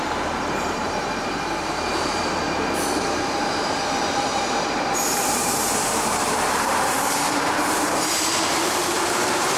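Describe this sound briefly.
Electric commuter train on the rails.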